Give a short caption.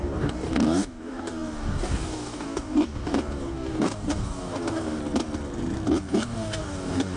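Honda CR85 two-stroke dirt bike engine being ridden, its pitch rising and falling over and over as the throttle is worked and gears change.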